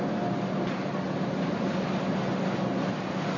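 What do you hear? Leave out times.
Gruendler industrial paper shredder and its infeed conveyor running: a loud, even machine drone with a constant hum.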